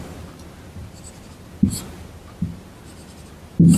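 Marker pen writing drum notation on a whiteboard: faint short squeaks and a few brief taps as the notes are drawn, the loudest tap just before the end.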